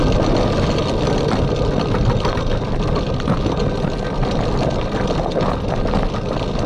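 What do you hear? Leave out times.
Mini bike's small single-cylinder engine running hard, its revs falling steadily as the bike slows.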